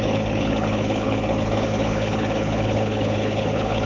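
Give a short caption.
John Deere 1025R sub-compact tractor's three-cylinder diesel engine running as the tractor is driven.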